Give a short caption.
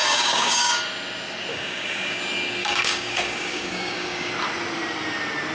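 Table saw ripping a long quartersawn oak board lengthwise, loud and steady.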